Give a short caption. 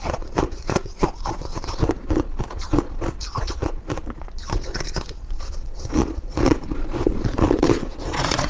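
Freezer frost sprinkled with buckwheat being bitten and chewed close to the microphone: dense, irregular crunching and crackling throughout, in louder clusters with each mouthful.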